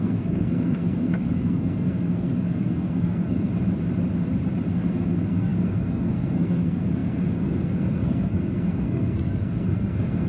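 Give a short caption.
Steady cabin noise inside a Boeing 737-800 on its approach: the CFM56 engines' drone and rushing airflow, with a steady low hum underneath.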